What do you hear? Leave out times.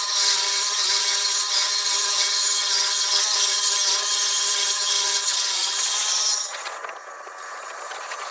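Walk-behind stump grinder's small gasoline engine running hard while its cutter wheel grinds into a tree stump, with a steady engine note under a hiss of chipping wood.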